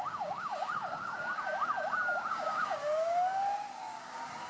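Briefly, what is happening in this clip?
Fire engine sirens on an emergency run, several at once.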